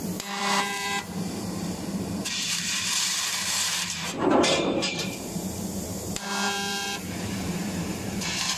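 Laser tube cutting machine cutting holes in a round tube, over a steady machine hum. Twice, about six seconds apart, a short buzzing tone is followed by a couple of seconds of loud hissing as a hole is cut, ending in a brief louder rush.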